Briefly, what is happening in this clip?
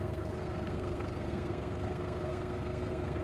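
Farm tractor engine running steadily while the tractor drives, heard from the driver's seat.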